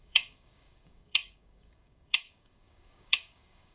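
Speedrite 980 electric fence energizer ticking with each output pulse: four sharp clicks about a second apart. The unit is powered and pulsing while it is under test for a suspected bad diode, and the repairer thinks it may be clicking faster than it should.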